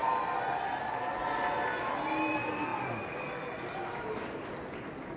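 Audience applauding and cheering, with many voices calling out over the clapping; the applause dies away toward the end.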